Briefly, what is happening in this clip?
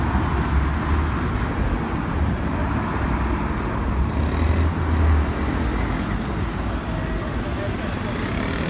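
Road traffic at a busy city intersection: cars and vans passing with a steady low rumble, with people's voices in the background.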